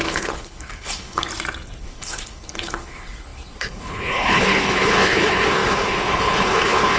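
Wet cloth being wrung out by hand, with water squelching and dripping. About three and a half seconds in, a wall switch clicks and an electric motor starts up, building within about a second to a steady running noise with a high tone over a lower hum.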